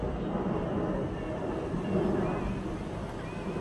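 Steady low engine rumble of outdoor traffic, with faint voices behind it.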